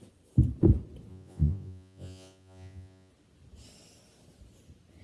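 Three heavy thumps of a child landing from jumps on a floor, all in the first two seconds, followed by fainter knocks and breaths.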